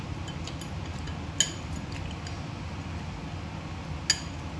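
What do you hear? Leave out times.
Metal fork scraping and clinking against a ceramic bowl.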